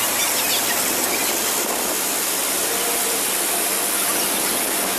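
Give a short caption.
Busy street ambience: a steady wash of traffic noise.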